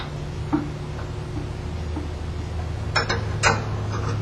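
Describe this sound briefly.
Baker band resaw running with a steady low hum, with irregular light metallic taps and clicks at the blade guide. This tapping is what the operator takes as the sign that the guide is set a little too low against the blade.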